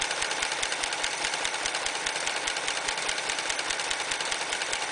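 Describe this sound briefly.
Frister & Rossmann 503 electric sewing machine running fast and steadily, stitching test rows along a strip of fabric.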